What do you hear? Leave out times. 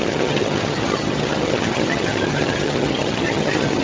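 Steady rush of water.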